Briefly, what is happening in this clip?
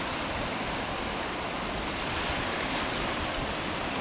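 Ocean surf washing up over wet sand at the water's edge, a steady rush of breaking and receding waves.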